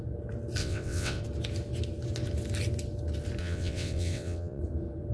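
Green painter's tape being peeled off a metal dowel pin on a painted table leg: a crackly rustle of many small clicks.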